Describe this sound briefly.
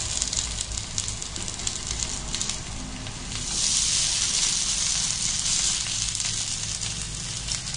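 Pomfret fish steaks sizzling in oil on a dosa griddle (tawa) while they are turned over with spatulas, with a few light knocks of the spatulas on the pan.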